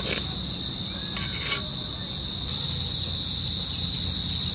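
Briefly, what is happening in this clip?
Outdoor insect chorus: a steady, unbroken high-pitched drone of crickets or cicadas, with a few faint taps.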